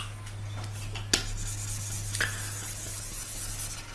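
Pen stylus tapping and scratching on a graphics tablet, with a few sharp clicks, the sharpest about a second in, over a steady low hum.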